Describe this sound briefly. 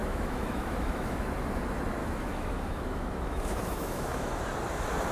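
Steady, loud wind buffeting the microphone, mixed with surf washing up the beach.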